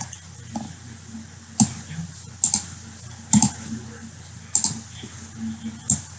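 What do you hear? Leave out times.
Computer mouse clicking: a handful of short sharp clicks, several coming in quick pairs, over a faint low hum.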